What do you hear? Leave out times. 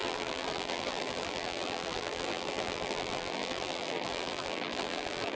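Heavy automatic gunfire from several rifles and machine guns firing at once, loud and almost continuous.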